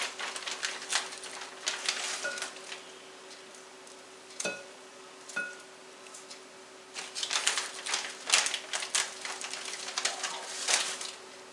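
Kitchen scissors snipping partly frozen chicken strips: two runs of quick, crisp cuts, with two short clinks in the pause between them.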